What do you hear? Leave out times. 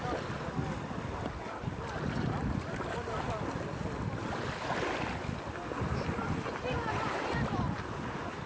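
Wind buffeting the microphone in uneven gusts during a dust storm, over small waves washing onto a sandy beach.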